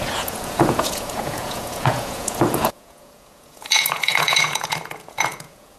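A silicone spatula stirring a wet quinoa mixture in a glass baking dish, with soft scrapes and taps. After a brief silence, blueberries tumble out of a glass bowl into the dish in a quick patter of clicks and glassy clinks, the loudest part.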